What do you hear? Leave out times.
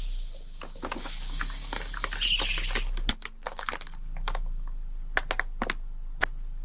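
A car tyre rolls onto objects on a bed of nails and crushes them.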